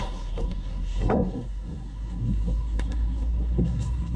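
An engine running steadily at a low, even pitch, with several sharp knocks of formwork being handled and fitted on top, the loudest about a second in.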